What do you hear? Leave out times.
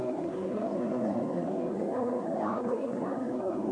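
A vehicle engine running steadily.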